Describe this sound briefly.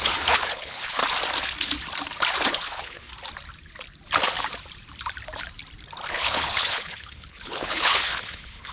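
Shallow floodwater splashing and sloshing in irregular swells.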